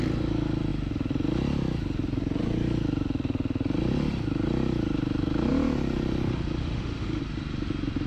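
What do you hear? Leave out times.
Husqvarna 450 single-cylinder four-stroke motorcycle engine heard from on the bike as it is ridden over gravel, the revs rising and falling with the throttle.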